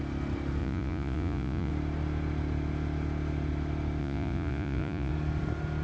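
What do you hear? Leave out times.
ATV (quad bike) engine running at a steady speed while the quad is ridden across sand, its hum holding one even pitch.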